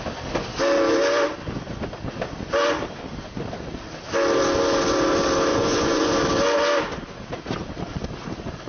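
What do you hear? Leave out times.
Canadian National No. 89 steam locomotive running with a steady rumble of wheels on the rails.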